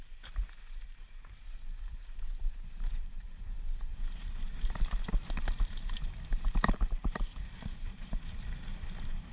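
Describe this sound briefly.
Mountain bike descending a dirt and gravel trail: wind buffeting the handlebar-mounted camera's microphone as a heavy, steady rumble, with tyres running over the dirt and scattered sharp rattles and knocks from the bike over bumps.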